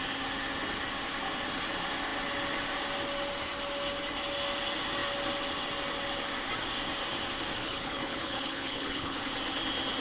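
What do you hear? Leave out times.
JR East 701 series 5500 subseries electric train running at a steady pace.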